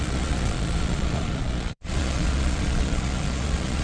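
Steady engine and road noise inside a moving KSRTC bus, heard from the front by the driver. The sound drops out for an instant about two seconds in.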